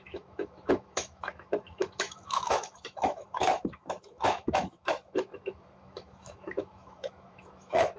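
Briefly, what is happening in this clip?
Close-miked crunching and chewing of wet chalk coated in paste: a rapid run of sharp crunches and wet mouth sounds.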